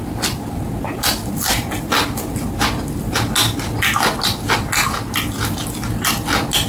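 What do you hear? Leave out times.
Close-miked chewing and mouth sounds of a person eating fish curry with rice.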